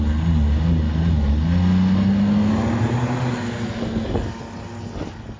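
Ski-Doo Grand Touring snowmobile engine revving hard under load as it drags itself and a cargo sled out of deep snow. Its pitch climbs for a couple of seconds, then the engine sound fades as the machine drives off.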